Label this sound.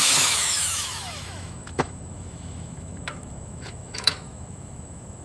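power tool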